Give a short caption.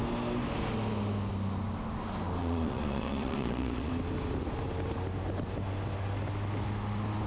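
Road traffic: motor vehicle engines running steadily, their pitch rising and falling again and again as they accelerate and change gear.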